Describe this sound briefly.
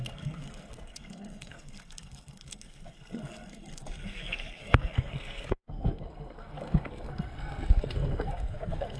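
Water sloshing and gurgling around a GoPro camera during snorkeling, with scattered sharp splashes.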